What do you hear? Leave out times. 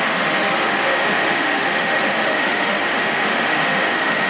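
Steady engine and rotor noise of a helicopter, heard from aboard, running evenly with a few faint held tones.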